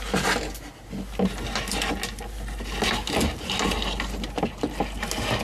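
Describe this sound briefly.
Handling noise: irregular clicks, knocks and rustling of CCTV power and video cables and their plastic connectors being moved about.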